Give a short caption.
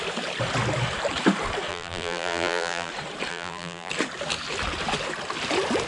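Sea water sloshing and lapping around shoreline rocks, with scattered knocks and clicks of handling close to the microphone.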